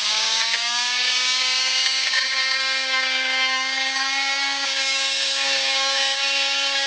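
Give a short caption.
Cordless multi-tool cutting a section out of a car's plastic front panel.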